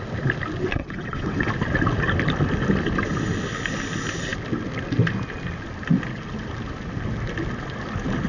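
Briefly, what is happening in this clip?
Scuba diver breathing through a regulator, heard underwater.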